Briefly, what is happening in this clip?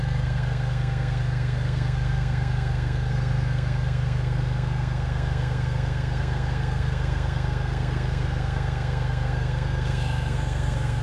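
Portable bandsaw sawmill's engine running steadily.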